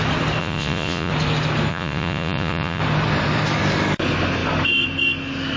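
A motor engine runs steadily over road-traffic noise and is cut off abruptly about four seconds in. It is followed by a different traffic background with a high steady tone and two short high-pitched beeps.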